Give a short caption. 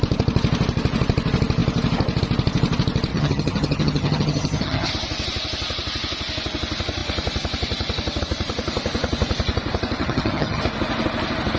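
Engine-driven homemade circular saw bench ripping a wooden plank lengthwise: the engine runs with a fast, even beat under the rasp of the blade in the wood.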